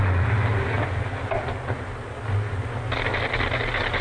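Old open touring car's engine running, a steady low hum with a noisy rumble. About three seconds in a fast rattling buzz joins it.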